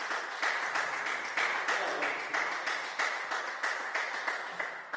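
A small audience applauding between table tennis points. The clapping dies away towards the end.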